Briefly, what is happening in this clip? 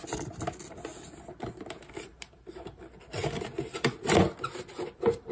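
Cardboard box of a wine glass being handled and opened by hand: irregular rubbing, scraping and tapping of the packaging.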